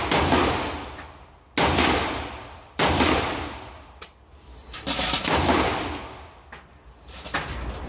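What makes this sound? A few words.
rifle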